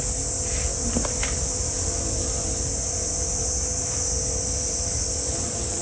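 A steady, high-pitched chorus of insects such as crickets, running without a break, with a faint low hum beneath it and a few light clicks about half a second in.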